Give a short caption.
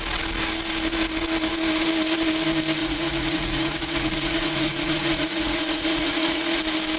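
Metal lathe turning a VCN steel blank to size: a steady whirring cutting noise.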